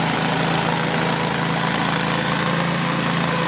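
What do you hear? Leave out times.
Ventrac 4500K compact tractor's air-cooled 31 hp gasoline engine running under load while its front-mounted deck cuts tall grass, a steady engine drone with the deck's whir.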